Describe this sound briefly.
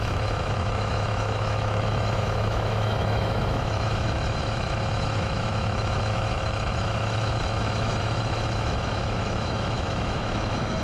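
Go-kart engine running hard at racing speed.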